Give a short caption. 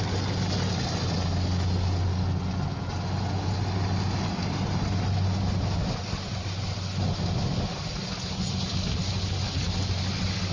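A rice combine harvester's diesel engine running steadily under load as its reel and cutter bar take in lodged, flattened rice, a constant low drone over the clatter and rush of the threshing machinery.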